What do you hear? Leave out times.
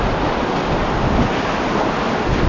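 Rushing whitewater of a creek's rapids around a kayak, with wind buffeting the microphone.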